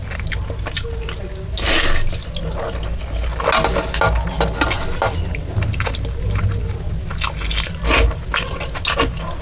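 Close-up eating sounds: a person chewing and eating water-soaked rice and egg omelette by hand, with wet squelching and smacking, a louder noisy burst about two seconds in, and a few sharp clicks around the middle and near the end.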